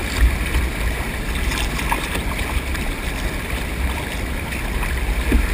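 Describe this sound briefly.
River water rushing and rippling around a plastic kayak as it runs down shallow gravel riffles, a steady wash with a few light splashes. Wind rumbles on the microphone underneath.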